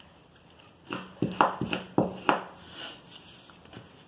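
A quick run of about six sharp knocks and clicks within a second and a half, with a faint low hum under them. The rest is quiet room tone.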